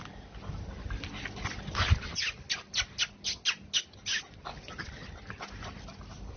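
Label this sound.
dog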